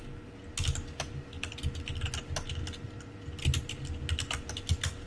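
Typing on a computer keyboard: irregular runs of key clicks with short pauses between them, as a command is typed.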